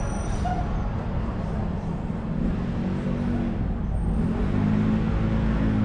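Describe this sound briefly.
Steady city traffic and road noise from a car driving on downtown streets: a low rumble of engine and tyres with other vehicles passing.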